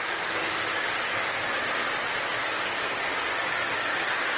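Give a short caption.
O-gauge tinplate toy trains running on three-rail metal track: a steady clattering rumble of wheels on the rails and electric motors, holding one level throughout.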